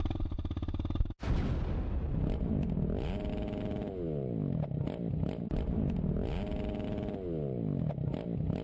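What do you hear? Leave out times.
Honda Tornado 293cc single-cylinder trail bike climbing the dirt hill, its engine growing steadily louder as it comes up the slope.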